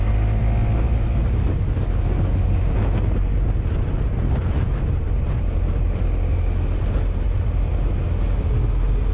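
Honda motorcycle engine running at a steady cruise, with wind rushing over the microphone.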